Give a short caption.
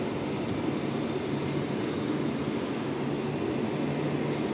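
Double-decker passenger cars rolling past, a steady rumble of wheels and bogies on the rails with a low hum.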